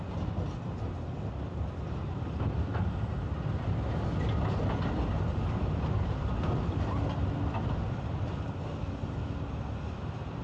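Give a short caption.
Caterpillar 395 excavators and CAT haul trucks working a quarry face: heavy diesel engines running under load, with rock clattering into the truck beds. The noise swells several times as buckets are swung and dumped.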